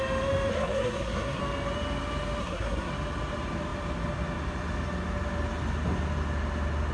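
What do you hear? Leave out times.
DB Class 146 electric locomotive pulling a double-deck train away from the station.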